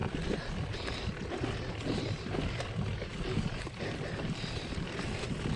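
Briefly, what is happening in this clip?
Mountain bike ridden over rough trail: steady tyre rumble and wind on the microphone, with frequent short rattles and knocks as it goes over bumps.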